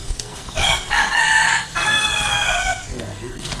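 A rooster crowing once: a long crow starting about a second in, with a short break in the middle and falling in pitch at the end.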